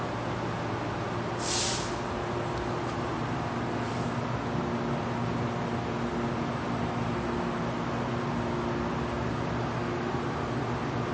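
A steady machine hum at an even level, with a short hiss about a second in.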